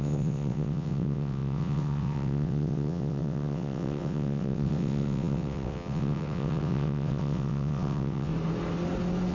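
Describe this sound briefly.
Turbocharged 3S-GTE four-cylinder engine of a 1993 Toyota MR2 MKII heard from inside the cabin.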